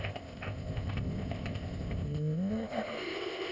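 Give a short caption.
Mitsubishi TJ Magna's engine revving up and down again and again as the car is driven hard around a muddy gymkhana course.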